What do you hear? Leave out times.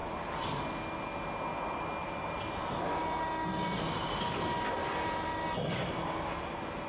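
Amada HFE 100-3 hydraulic CNC press brake running with a steady hum while sheet metal is bent in it. Sharp metallic clanks come from the sheet and tooling.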